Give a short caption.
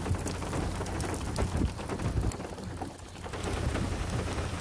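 Heavy rain falling, with runoff water pouring down rocky slopes as a steady hiss.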